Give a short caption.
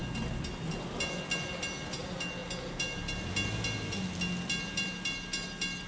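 Railroad grade-crossing warning bell ringing in a steady, even rhythm.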